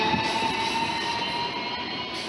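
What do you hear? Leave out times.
Siemens Desiro RUS 'Lastochka' electric multiple unit pulling out of the station: a steady hum.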